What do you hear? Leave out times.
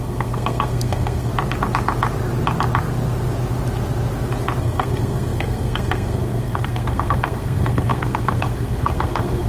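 A downy woodpecker pecking at the wooden birdhouse's entrance hole, chipping away the wood to enlarge the opening: short runs of rapid taps repeated with brief pauses, over a steady low hum.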